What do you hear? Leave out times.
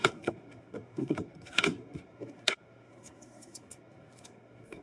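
Kitchen knife cutting peeled apples on a plastic cutting board.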